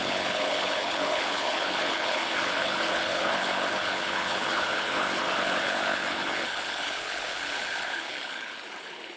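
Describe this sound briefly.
Electric jigsaw fitted with a Wolfcraft clean-cut HCS wood blade, running steadily under load as it saws a straight line through 18 mm laminated particleboard.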